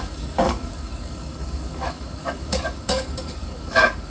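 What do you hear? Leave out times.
Butter sizzling as it melts and foams in a nonstick frying pan, with a spatula scraping and tapping against the pan in irregular strokes.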